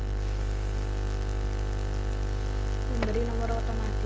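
Steady electrical hum with many evenly spaced overtones, with a faint voice about three seconds in.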